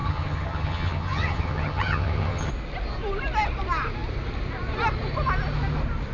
Renmin Road, Shanghai - street sound
Walk from the subway station near the old community near, Traffic Sound, Binaural recording, Zoom H6+ Soundman OKM II